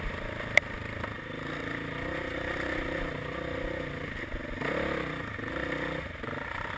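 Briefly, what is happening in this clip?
Dirt bike engine revving up and down as it is ridden over rough trail, the revs rising and falling with each change of throttle.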